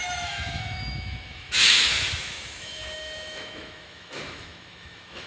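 Meitetsu electric train running, with a whine from its motors over a low rumble. About one and a half seconds in comes a loud burst of compressed-air hiss that dies away within half a second, then two faint clicks.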